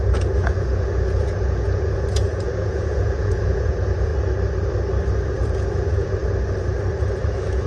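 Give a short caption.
Steady low background rumble that does not change, with a few faint light clicks scattered through it.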